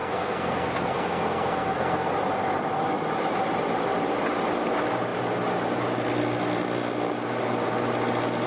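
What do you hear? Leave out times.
Light aircraft's piston engine and propeller droning steadily, heard from inside the cockpit on approach to the runway.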